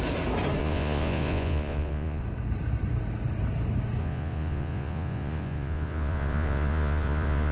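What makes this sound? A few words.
tractor engine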